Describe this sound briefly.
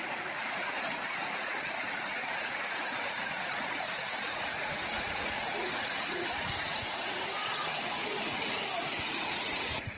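Waterfall: water pouring over a rock ledge and splashing into the pool below, a steady rushing hiss.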